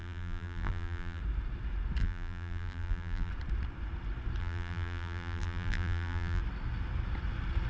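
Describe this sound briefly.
Wind buffeting the microphone of a handlebar camera on a mountain bike coasting fast downhill, a steady low rumble with a few sharp clicks scattered through it.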